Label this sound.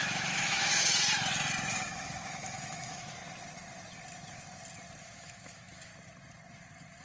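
motorcycle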